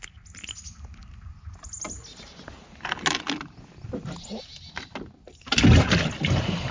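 Small birds chirping in short high, falling phrases over the quiet of a swamp. Light handling knocks and rustles in a small boat come with them, and a loud burst of noise about five and a half seconds in as the caught bream is put away.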